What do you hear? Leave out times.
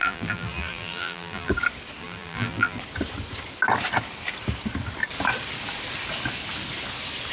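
Stones knocking and scraping against one another and on dirt as rocks are handled and set by hand, with a few sharp knocks.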